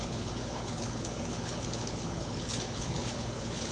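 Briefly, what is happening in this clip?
Plastic courier mailer crinkling and rustling as it is slit with a utility knife and torn open, the rustling coming and going, over a steady low hum.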